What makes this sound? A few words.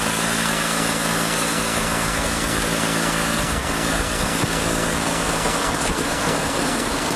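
motorcycle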